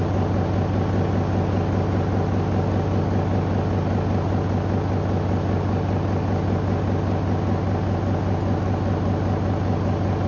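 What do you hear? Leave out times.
A steady, unchanging mechanical drone: a strong deep hum with a stack of steady tones above it, like an idling engine.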